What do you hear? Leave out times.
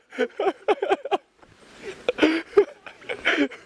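A person's voice in short, choppy bursts with brief gaps between them.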